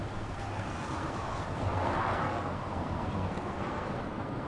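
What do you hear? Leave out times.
Outdoor street noise with a vehicle passing.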